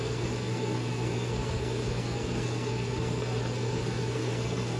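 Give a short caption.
A pot of instant ramen boiling on a stove: a steady low machine hum with an even hiss over it, unchanging throughout.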